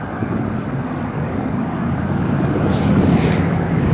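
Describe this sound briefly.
Road traffic passing a level crossing.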